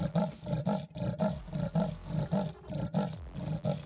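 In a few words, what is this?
leopard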